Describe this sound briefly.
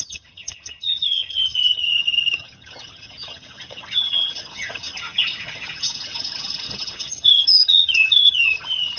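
Brown-chested jungle flycatcher singing a long, varied run of high whistled phrases and rapid trills.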